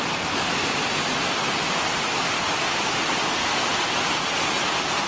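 Muddy floodwater pouring down a staircase, making a steady, unbroken rushing noise.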